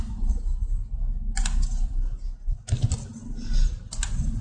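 Computer keyboard typing and mouse clicks: a few sharp, separate clicks spaced about a second or more apart, as a search term is typed and a dropdown item is clicked.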